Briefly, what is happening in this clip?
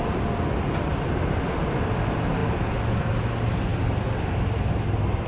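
Steady low rumble with a hiss over it, unchanging throughout, with no distinct events: general background noise on an open airfield apron.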